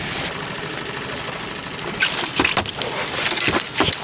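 A boat motor runs steadily underneath. From about two seconds in come several sharp knocks and clatters as a northern pike is set down on the boat's carpeted deck.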